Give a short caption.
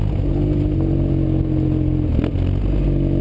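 BMW R 1150 GS boxer-twin engine running through an aftermarket Fresco exhaust on the move.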